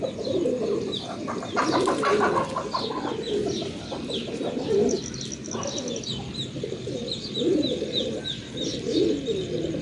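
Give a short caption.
Pigeons cooing on and on while Aseel chickens cluck.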